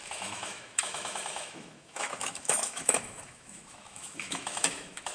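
Airsoft guns firing in rapid full-auto bursts, a quick rattle of shots, several bursts in a row.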